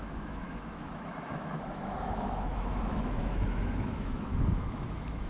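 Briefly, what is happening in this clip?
Thunder rolling after a nearby lightning flash.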